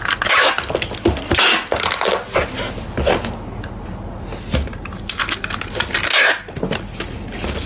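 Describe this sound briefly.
Clear packing tape being pulled off a handheld tape dispenser in repeated rasping strips and cut, sealing a cardboard box, with the box handled and shifted on the desk. The strips come in quick runs.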